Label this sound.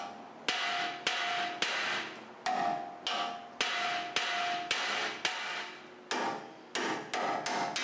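hammer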